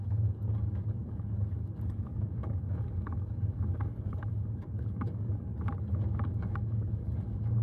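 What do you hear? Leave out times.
Car cabin noise while driving: a steady low drone of engine and tyres, with scattered small clicks and knocks over it.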